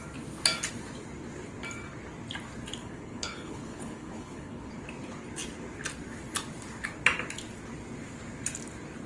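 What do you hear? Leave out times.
Eating seaweed soup: several spoonfuls slurped in short noisy bursts, between light clinks and taps of a wooden spoon and chopsticks against a ceramic bowl.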